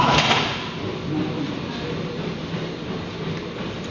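A hard gloved punch smacks into a heavy punching bag right at the start: the final hook that ends a fast body combination. A short hiss follows, then only low, steady room noise.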